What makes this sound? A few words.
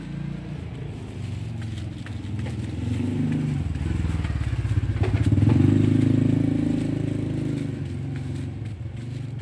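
motorcycle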